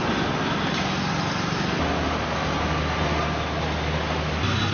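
Road traffic noise with a steady low engine hum from passing vehicles.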